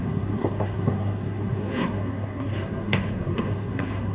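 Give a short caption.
A wooden spatula scraping and pushing a thick, dough-like milk-powder sandesh mixture around a nonstick wok, with sharp taps of the spatula against the pan every so often. The mixture has cooked down to a stiff mass that is starting to come away from the pan.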